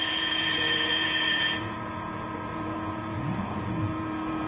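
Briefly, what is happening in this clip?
Mazak CNC lathe spinning a crankshaft, with a steady machine hum.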